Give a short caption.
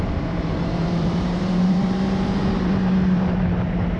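Sport motorcycle engine pulling along at road speed, heard from on board, with wind rushing over the microphone. The engine note rises and falls with the throttle.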